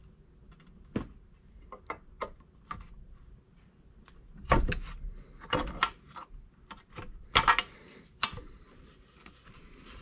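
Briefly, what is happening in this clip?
Irregular metal clinks, knocks and scraping as a brake pedal is worked off its pivot shaft in a bench vise with a punch, freeing the old pivot bushing.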